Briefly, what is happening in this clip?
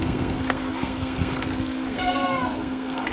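Outdoor race-side ambience: wind rumbling on the microphone under a steady low hum.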